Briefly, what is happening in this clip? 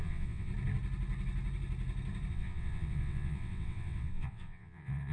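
Suzuki GS 500 E's air-cooled parallel-twin engine running as the motorcycle rides along, heard from a camera mounted on the bike.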